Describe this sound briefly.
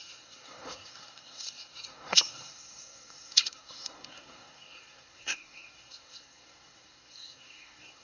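Outdoor riverbank ambience.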